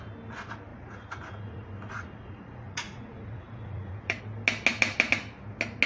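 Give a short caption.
Steel kulfi mould clicking and scraping in quick runs of small metallic taps as it is twisted and knocked to free the frozen kulfi, over a steady low hum.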